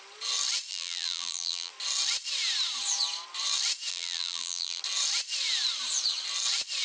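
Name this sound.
miter saw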